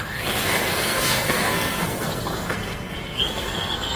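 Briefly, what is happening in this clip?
Traxxas Bigfoot RC monster truck's brushed electric motor whining, rising and falling in pitch with the throttle, over the crunch of its tyres on gravel and slush.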